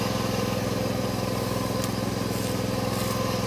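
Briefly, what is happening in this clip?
Craftsman garden tractor's 12 hp overhead-valve engine running steadily under load as it drives through a water-filled muddy ditch, with knobby tyres churning and splashing the water.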